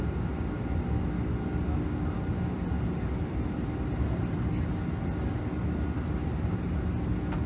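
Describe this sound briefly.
Steady roar of a Boeing 747-436 airliner heard from inside the passenger cabin, its four Rolls-Royce RB211 turbofans and the rushing air making an unchanging drone with a faint held hum on top.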